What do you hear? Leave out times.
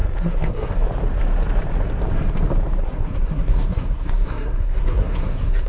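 Inside a truck's cab on a rough dirt road: a steady low rumble of the engine and tyres with road noise.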